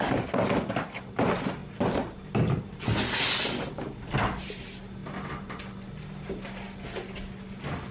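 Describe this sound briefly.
Kitchen clatter as groceries are put away.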